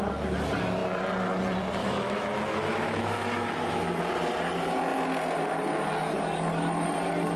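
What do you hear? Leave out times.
Diesel engines of racing semi-truck tractors running hard around an oval, a steady engine drone whose pitch wavers up and down as they lap.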